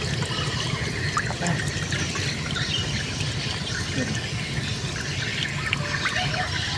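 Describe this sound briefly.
Water trickling and dripping from a raised square lift net back into the river surface, faint and steady with many small patters.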